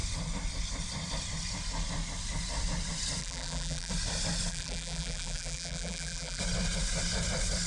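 Narrow-gauge (750 mm) steam locomotive approaching under power, its exhaust chuffing in a quick even rhythm with a steam hiss, growing steadily louder as it nears.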